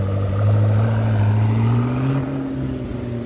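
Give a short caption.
McLaren MP4-12C Spider's twin-turbo V8 pulling away at low speed.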